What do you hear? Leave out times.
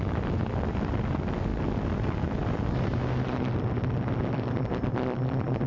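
Multirotor drone's propellers and motors humming steadily as heard from its own onboard camera, with wind rush on the microphone.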